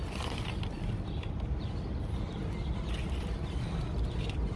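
Wind buffeting the microphone in a steady low rumble, with a few short crinkles of paper and foil being handled.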